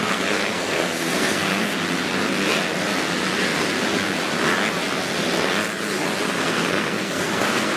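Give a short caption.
Motocross bike engines revving hard, their pitch rising and falling without a break as riders race the track and take the jumps, with more than one bike heard at once.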